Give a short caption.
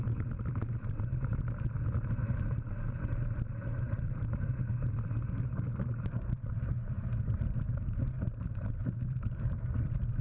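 Mountain bike riding fast over a forest dirt trail, picked up by a bike-mounted GoPro: a steady, loud low rumble of tyres and frame vibration with frequent small clatters and rattles.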